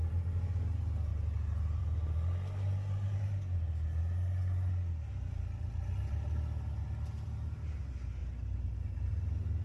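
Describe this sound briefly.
Jeep engine running off-road at low revs, the note rising and falling as it works over the terrain.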